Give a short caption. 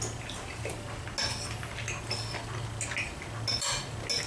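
Knife and fork clinking and scraping against a ceramic plate while a steak is cut and eaten: scattered clinks.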